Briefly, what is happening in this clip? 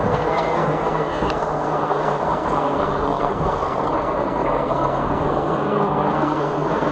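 E-bike riding along a concrete path.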